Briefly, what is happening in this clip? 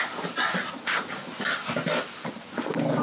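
Two small terriers play-fighting.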